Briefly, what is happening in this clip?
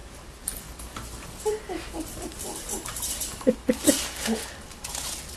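Two rat terriers playing through a wire exercise pen: scattered light scratches, taps and rattles of paws and claws on the wire and tile floor.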